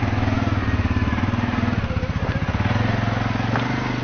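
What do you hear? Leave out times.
Gas-powered handheld leaf blower running steadily, its engine note rising and falling as the throttle changes, blowing dirt and debris off the floor of a steel shipping container.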